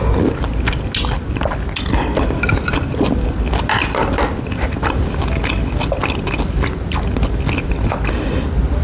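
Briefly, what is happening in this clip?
Close-miked crunching and chewing of fried Vietnamese spring rolls (chả giò), the crisp fried wrapper crackling in clusters of bites.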